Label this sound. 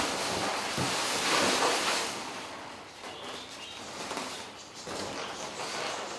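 balloons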